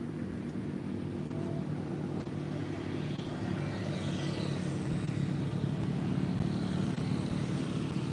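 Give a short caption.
An engine running steadily with a low hum, with rustling from the phone being handled, cut by a few brief dropouts.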